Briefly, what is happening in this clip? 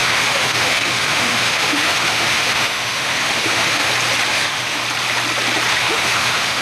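Small waterfall cascading over rocks: a steady, unbroken rush and splash of falling water.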